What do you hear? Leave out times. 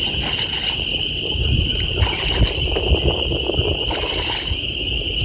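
Canada geese bathing: water splashing irregularly as they beat their wings and dunk, with a few sharper splashes. A steady high-pitched drone runs underneath.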